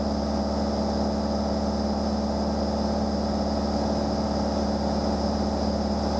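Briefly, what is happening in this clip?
Light airplane's engine and propeller running steadily in level cruise flight, a constant even drone with no change in pitch.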